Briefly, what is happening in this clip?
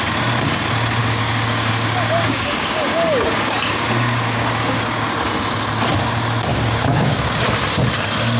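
Automated side-loader garbage truck running at the curb, its diesel engine surging several times as the hydraulic arm grabs and lifts a wheeled trash cart.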